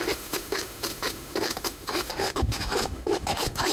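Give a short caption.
A metal spoon scrapes and clicks rapidly against an aluminium pot as a paste is stirred in sizzling oil.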